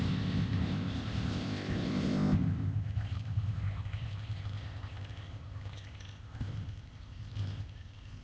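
Old station wagon's engine revving loudly as the car pulls away, easing off about two seconds in, then running more quietly as it drives off, with two brief surges near the end.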